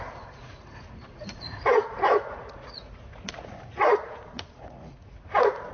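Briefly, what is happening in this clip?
Giant Schnauzer puppy barking in short bursts of one to three barks.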